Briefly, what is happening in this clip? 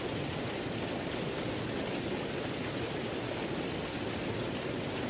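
Rushing water, a steady unbroken hiss without change.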